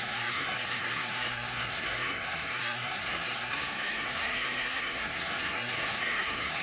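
Steady hiss of static from a CB radio receiver on a keyed signal that carries no voice, fading out at the very end.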